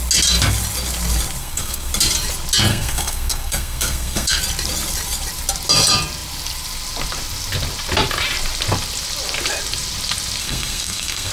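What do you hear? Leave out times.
Diced onions sizzling gently in melted butter in a stainless steel pot as they are sweated, while a wire whisk stirs them, its wires clicking against the pot.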